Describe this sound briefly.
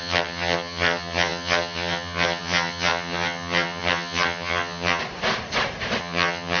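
Union Pacific Challenger, a 4-6-6-4 articulated steam locomotive, working hard with a train: its exhaust chuffs in a fast, even beat over a steady steam hiss.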